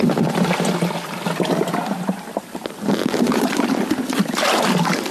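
Water splashing and gurgling into an orange plastic container dipped into a hole in river ice as it is filled, with small knocks of the container against the ice. The water sound grows louder from about three seconds in.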